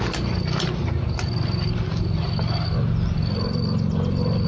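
An insect chirping in short high trills, each about half a second long, repeating about once a second. A few sharp clicks sound in the first second and a half.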